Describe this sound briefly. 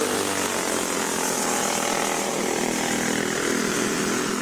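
Racing go-kart engines running hard on a dirt oval. Their pitch repeatedly falls and climbs again as the karts lap the track.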